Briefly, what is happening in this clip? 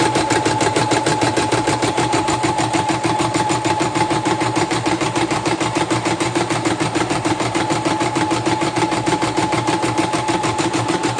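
YOKO portable computerised embroidery machine stitching a lettering design, a fast even run of needle strokes over a steady motor whine.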